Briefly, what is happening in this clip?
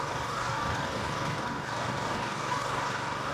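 Small gasoline engine on a towable backhoe running steadily at an even speed, with a constant whine over the engine note.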